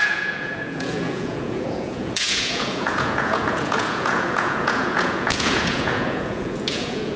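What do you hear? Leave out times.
Sharp cracks and thuds echoing around a large wooden-floored hall, typical of bamboo shinai strikes and stamping feet in kendo bouts, with three stand-out cracks.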